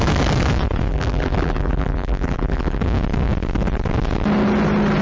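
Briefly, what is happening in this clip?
Jet ski running at speed, with wind and spray rushing over the camera microphone.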